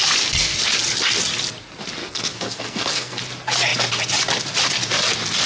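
Scuffle of a fistfight: irregular knocks, scrapes and rustling of bodies and clothing, loudest in the first second.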